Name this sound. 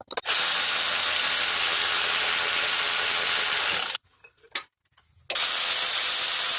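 impact driver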